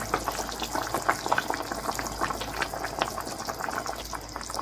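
Chicken pieces simmering in tomato sauce in a wide stainless steel pan: small bubbles popping quietly and irregularly, several a second, as a wooden spoon turns the chicken in the sauce.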